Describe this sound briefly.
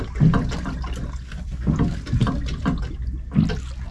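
Sea water sloshing and splashing against a small boat's hull in irregular short splashes, over a low steady hum.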